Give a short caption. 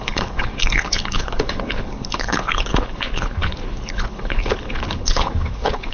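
A person biting and chewing braised chicken feet close to the microphone: irregular crunches and wet clicks of skin and cartilage between the teeth.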